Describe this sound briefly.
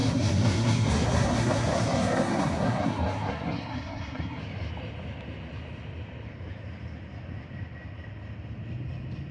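Freight train of Herzog ballast hopper cars rolling past close by, a loud steady rumble and rattle of steel wheels on the rails.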